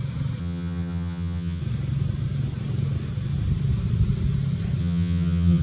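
Steady low engine hum, like a motor vehicle running, under a steady high hiss.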